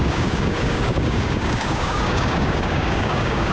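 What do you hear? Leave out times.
Racing kart's engine running hard at track speed, heard from on board, with the pitch shifting as it works through corners and straights. Wind buffets the microphone throughout.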